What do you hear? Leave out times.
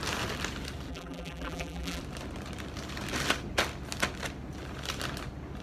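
Plastic bags crinkling and rustling as they are handled: a plastic courier mailer and the clear plastic bag of a shirt. The rustling comes in irregular bursts.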